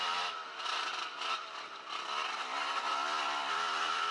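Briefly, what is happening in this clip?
Dirt bike engine running under the rider, revving up and down with the throttle.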